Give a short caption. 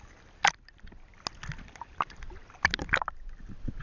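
Water sloshing and gurgling close to the microphone while swimming or snorkelling at the surface.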